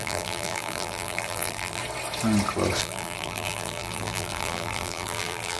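Fluid draining from the car in a thin, steady stream into a plastic drain pan, a faint trickle into the liquid already collected.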